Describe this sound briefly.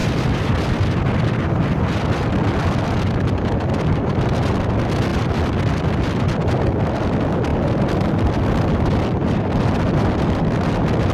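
Strong wind rushing over the microphone at an open carriage window, mixed with the steady running noise of a moving passenger train.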